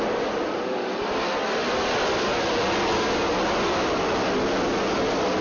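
410 winged sprint cars racing on a dirt oval: a steady, loud wall of engine noise from several cars at full throttle.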